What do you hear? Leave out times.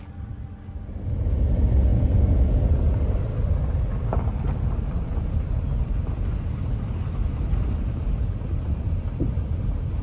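Small car pulling away and driving.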